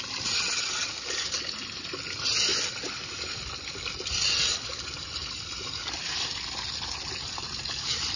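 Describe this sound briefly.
Storm drain with water trickling steadily into it, broken by a few short scrapes of a small hand rake.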